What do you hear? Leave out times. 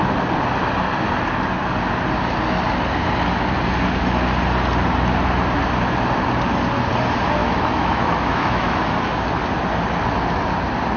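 Blackpool Balloon double-deck tram running past on street track.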